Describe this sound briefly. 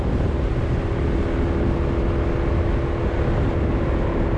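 A car on the move: steady engine drone with road and wind noise.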